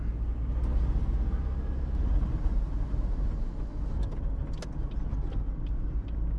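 Car driving, heard from inside the cabin: a steady low engine and road rumble. The car has a failing clutch and is short of power.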